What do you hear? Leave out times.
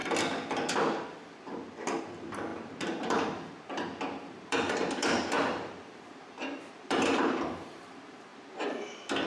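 Metal tool knocks and scraping on a rotary cutter's steel hitch frame as it is bolted back together with a pipe wrench: irregular clanks in short bursts.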